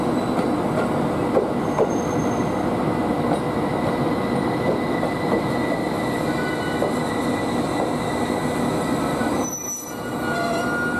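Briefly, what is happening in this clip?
JR East 701 series electric train pulling into a station: steady running noise from the wheels and motors.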